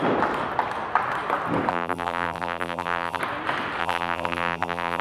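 Table tennis balls clicking off bats and tables from several matches at once, in irregular sharp ticks over a steady background of hall noise.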